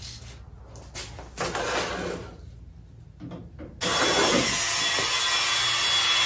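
Rubbing and handling noises, then about four seconds in a corded Dremel-type rotary tool switches on abruptly and runs steadily with a high whine, used to take down hardened epoxy drips on the wing.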